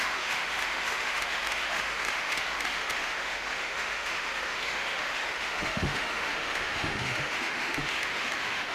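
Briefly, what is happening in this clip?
A large audience of students applauding, steady sustained clapping throughout.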